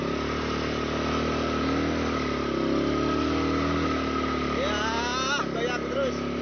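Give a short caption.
A small ATV engine running and being revved over a muddy track, its pitch rising and falling with the throttle.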